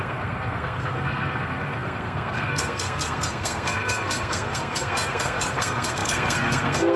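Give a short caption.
Black River & Western 2-8-0 No. 60 steam locomotive's chime whistle blowing a steady multi-note chord in several long blasts with brief breaks as the train approaches, typical of a whistle for a grade crossing.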